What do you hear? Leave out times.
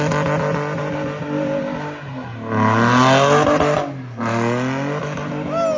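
Car doing donuts: its engine revs hard in repeated swells while the tyres spin and smoke.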